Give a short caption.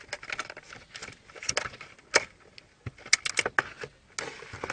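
Clear plastic blister pack crinkling and crackling as it is handled and pried open by hand.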